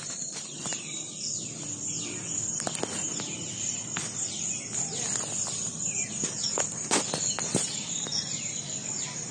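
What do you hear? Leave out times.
Insects droning steadily in two high, continuous tones, with short chirps and a few sharp clicks.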